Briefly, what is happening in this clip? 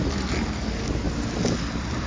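Ambulance siren on a slow wail.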